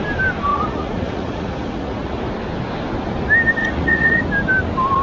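Sea surf breaking and washing over rocks, a steady rush of noise. Over it, a few whistled notes stepping down in pitch, at the very start and again from about three seconds in.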